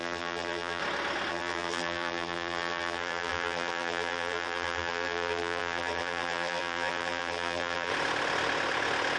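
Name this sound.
tractor engine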